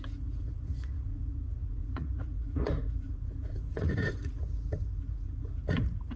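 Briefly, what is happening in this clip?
Scattered clicks and metal knocks from a Polaris RZR 170 transmission housing cover being handled and fitted onto the gearcase by hand.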